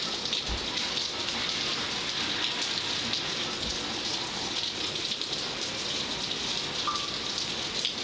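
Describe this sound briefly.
Steady rain pouring down during a rainstorm: an even hiss of rain on the ground and surfaces that does not let up.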